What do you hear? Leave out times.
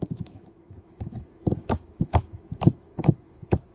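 Purple glitter slime being poked and pressed with fingertips on a metal tray, giving about a dozen irregular sharp clicks and pops.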